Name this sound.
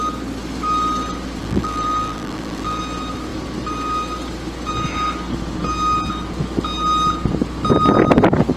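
backup alarm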